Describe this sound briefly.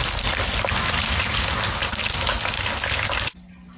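A steady hiss.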